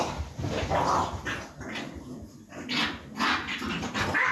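Bulldog puppy barking during play: about five short, rough barks, the last one the loudest.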